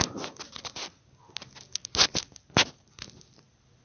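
Fingers tapping and sliding on a smartphone's touchscreen, picked up by the phone's own microphone: a string of short scraping and clicking noises, the loudest a little past two seconds in.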